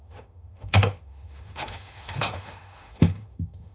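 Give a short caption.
Handling sounds of packaging: scattered taps and clicks of hands on a box and plastic.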